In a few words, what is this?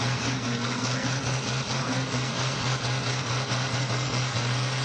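tractor engine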